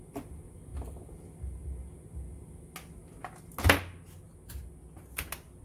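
Scattered light clicks and knocks of tools and parts being handled on a workbench, with one sharp knock about four seconds in as something is set down.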